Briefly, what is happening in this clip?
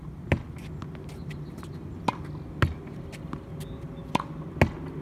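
Tennis ball rallied against a practice wall.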